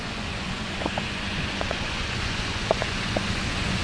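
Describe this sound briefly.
Traffic on a wet road: a steady rumble and hiss of tyres on wet pavement.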